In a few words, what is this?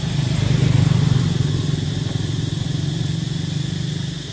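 vehicle engine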